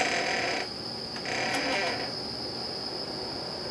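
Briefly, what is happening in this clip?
A steady high-pitched whine that never changes.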